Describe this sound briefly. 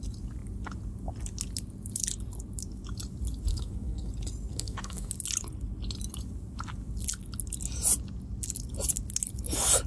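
Close-miked eating sounds of spaghetti carbonara: noodles drawn into the mouth and chewed.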